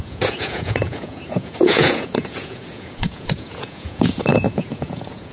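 Pointed metal rod striking and scraping rock and gritty soil. There is a ringing clink just after the start, a gritty scrape in the middle, then four sharp taps, the loudest about three seconds in.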